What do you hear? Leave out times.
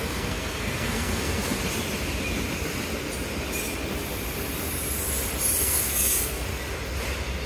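Freight train of autorack cars passing close by at speed: a loud, steady rumble of steel wheels on rail, with short high-pitched wheel squeals a few times.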